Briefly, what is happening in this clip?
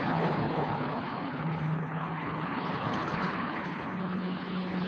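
Handling noise as knit-gloved hands work a small screwdriver on the metal parts of a paracord survival bracelet: soft rustling and scraping.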